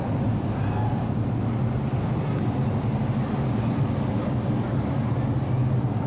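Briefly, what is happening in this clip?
A pack of dirt-track race trucks running around the oval, their engines making a steady, loud, dense drone.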